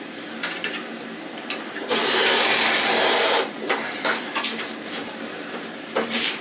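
Sandpaper sheets handled on a table: one loud rough scrape of abrasive paper about a second and a half long, a little over one and a half seconds in, with light rustles and small clicks around it.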